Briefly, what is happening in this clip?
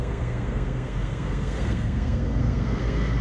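Street traffic.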